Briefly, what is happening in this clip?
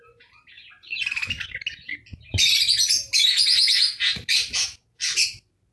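A budgerigar bathing in a water bowl.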